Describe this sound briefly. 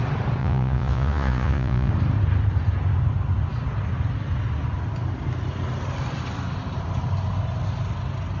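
Steady low rumble of outdoor background noise, heaviest in the bass and unchanging throughout.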